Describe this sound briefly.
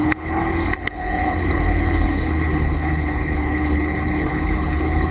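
Corvette C5 Z06's V8 engine heard from inside the cabin under hard track driving, its note rising and falling.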